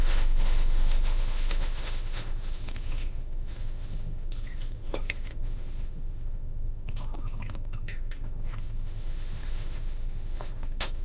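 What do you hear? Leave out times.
Light clicks, clinks and rustles of a takeout bento container and utensils being handled after a meal.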